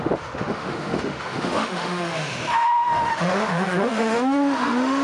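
Mk2 Ford Escort rally car driven hard through a corner, its engine revving up and down with the throttle and gear changes while the tyres squeal. Near the end the revs climb and hold high as the car slides sideways with its wheels spinning.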